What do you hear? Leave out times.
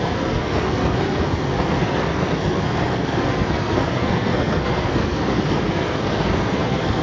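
Steady rush of water running over rocks.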